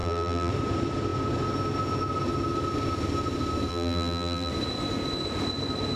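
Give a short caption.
Freight train with diesel locomotives moving away around a curve: a steady rumble of engines and wheels.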